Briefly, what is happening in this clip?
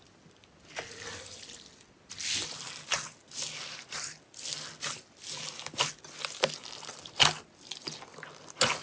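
Bead-filled crunchy slime being pressed and kneaded by hand, giving a fast run of sticky pops and crackles.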